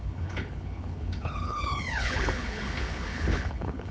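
A single animal cry, falling steadily in pitch and lasting about a second, starting a little before halfway through, over a faint low hum.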